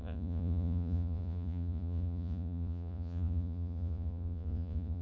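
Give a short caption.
Steady low rumble of a moving bus's engine and tyres heard inside the cabin.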